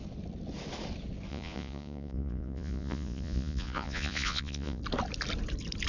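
Steady wind and water noise around a small open boat, with a flurry of sharp clicks and rustles in the second half.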